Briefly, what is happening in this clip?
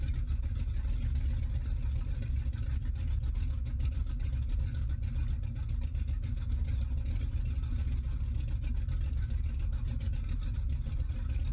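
Motorboat engine running steadily under way, a deep, even rumble, with the wake churning and splashing behind the stern. The engine is running smoothly.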